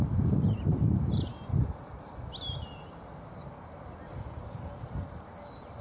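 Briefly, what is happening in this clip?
Small songbirds chirping and singing in short scattered phrases.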